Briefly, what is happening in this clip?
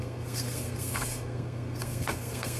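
Paper and card items being handled: light rustling swishes and a few small clicks.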